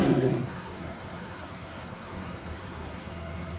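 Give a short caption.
Vehicle engine running in street traffic, its pitch wavering.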